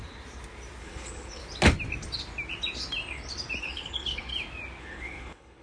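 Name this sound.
thud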